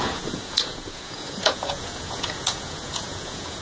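Three sharp clicks about a second apart, the first the loudest, over faint room noise.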